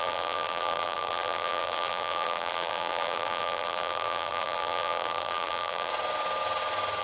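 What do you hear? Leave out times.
Film projector running: a steady mechanical whir with a constant high whine over it.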